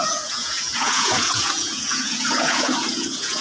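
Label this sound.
water splashing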